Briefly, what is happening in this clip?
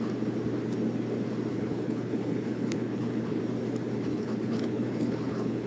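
A steady low hum of room noise, with faint, sparse scratches of a Monteverde Invincia ballpoint pen drawing block letters on paper.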